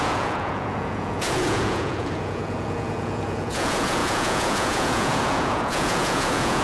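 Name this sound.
autocannon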